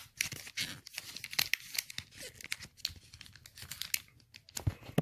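Foil wrapper of a Pokémon booster pack being torn open and crinkled by hand: a run of irregular rips and crackles, with a couple of soft thumps near the end.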